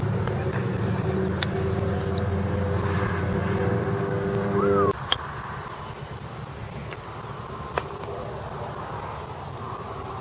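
A steady low engine drone stops suddenly about four and a half seconds in. After it, a quieter outdoor background carries a few sharp single clicks of putters striking golf balls, the clearest about seven and a half seconds in.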